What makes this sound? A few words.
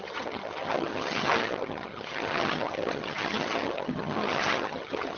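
footsteps in water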